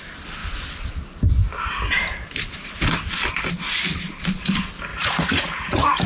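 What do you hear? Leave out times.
Water splashing and sloshing in a container.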